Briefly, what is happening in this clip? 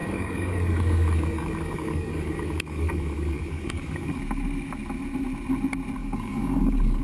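Ultralight flying boat's pusher-propeller engine running, its pitch stepping down and up as the throttle is worked on the low approach over the sea.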